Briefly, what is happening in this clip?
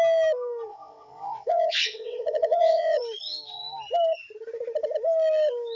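Barbary dove (ringneck dove, 'puter') cooing in long runs of repeated rolling coos.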